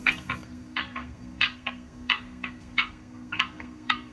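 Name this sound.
bicycle chain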